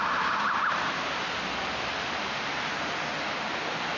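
Police car siren wailing, ending about a second in with two quick sharp yelps, then a steady hiss of passing traffic.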